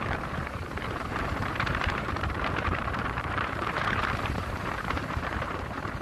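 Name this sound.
sea waves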